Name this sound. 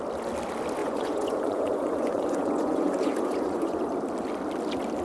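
jet engine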